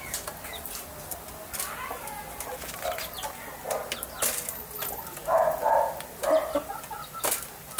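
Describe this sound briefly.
Domestic chickens, a rooster and two hens, pecking rice from a dish: sharp taps of beaks throughout.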